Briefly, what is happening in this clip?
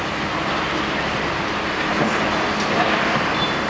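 Demolition excavators at work, a Hitachi KMC520BTV 34 m long-front high-reach machine and a Hitachi ZX870LCH, their diesel engines running under a steady crunching and clattering of concrete rubble, with a couple of brief high squeals.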